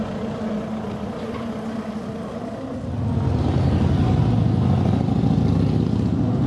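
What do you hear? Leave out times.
Street ambience with the low rumble of a motor vehicle engine.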